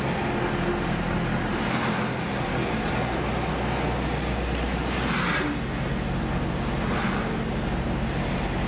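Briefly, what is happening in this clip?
A road vehicle driving at steady speed: constant engine hum with tyre and road noise, heard from inside the vehicle.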